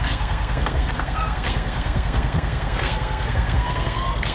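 Polaris Ranger XP 1000 side-by-side idling with a steady low rumble from its parallel-twin engine. A few short knocks and clicks come as the cab door is opened and someone climbs in.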